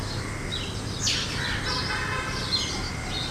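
Birds chirping: a run of short falling calls, over a steady low hum.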